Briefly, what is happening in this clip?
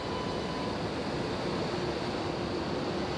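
Train at a station platform, running with a steady hum and a constant high whine.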